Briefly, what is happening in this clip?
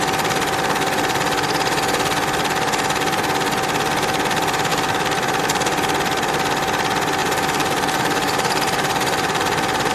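Cine film projector running: a steady mechanical whirring clatter with a constant whine, unchanged throughout.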